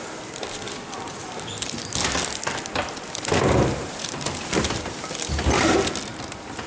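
Footsteps going down steep wooden stairs: a thud on the wooden treads about every second, the loudest about three and a half and five and a half seconds in.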